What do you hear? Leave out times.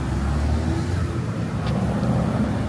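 Steady low rumble of car engines and passing traffic.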